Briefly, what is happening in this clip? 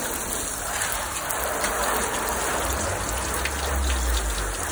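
Hose spray rinsing a car's bodywork, with water hissing and splattering on the paint.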